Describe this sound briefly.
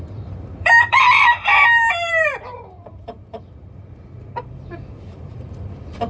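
Chickens clucking.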